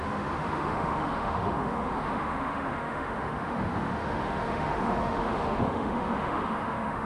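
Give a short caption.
A vehicle passing by.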